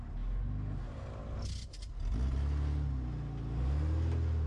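Four-wheel drive's engine revving under load as it is driven over rocks, its pitch rising and falling in surges. A short hiss with a few sharp knocks comes just under two seconds in.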